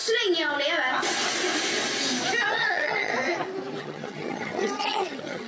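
Actors' voices speaking lines in a stage play. A loud burst of hiss joins them from about half a second in and lasts about a second and a half.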